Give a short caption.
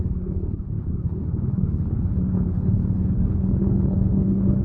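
Yamaha Scorpio's 225 cc single-cylinder four-stroke engine running while under way, heard from the saddle. Its note rises and falls several times with the throttle, over a steady road rumble.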